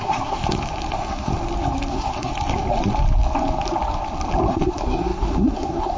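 Muffled underwater sound: a steady hum over low rumbling and gurgling water, with louder gurgles about two and a half, four and a half and five and a half seconds in.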